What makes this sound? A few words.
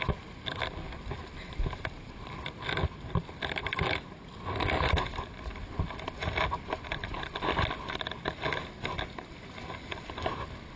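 sea waves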